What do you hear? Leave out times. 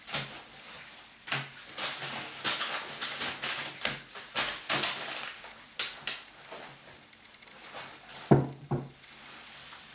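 Shopping bags and a nylon puffer jacket rustling, with scattered knocks and clinks as groceries are set down on a wooden table.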